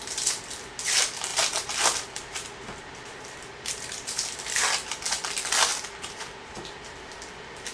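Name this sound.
card pack wrapper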